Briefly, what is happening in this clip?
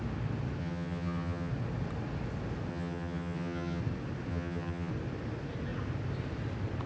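Outdoor background ambience.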